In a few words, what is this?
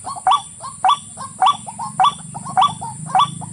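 bird call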